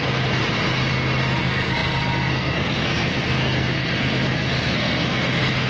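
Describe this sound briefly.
Canadian Pacific diesel locomotives working hard, hauling a loaded grain train up a mountain grade: a loud, steady, low thrumming engine drone.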